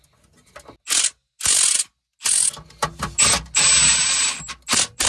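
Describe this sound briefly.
Cordless drill run in repeated bursts, driving screws through aluminum diamond-plate sheeting.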